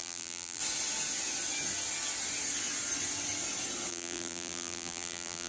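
Carpathian SMSA 110 horizontal band sawmill running, its band blade sawing lengthwise through a squared log with a steady, even sawing noise.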